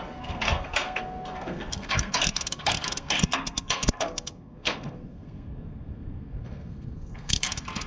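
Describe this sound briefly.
Ratchet tie-down strap on a car-transporter wheel strap being worked by hand.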